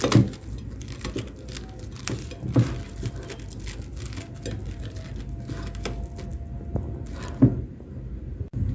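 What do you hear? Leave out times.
Plastic cling film over a plate of food crinkling and rustling as the plate is handled.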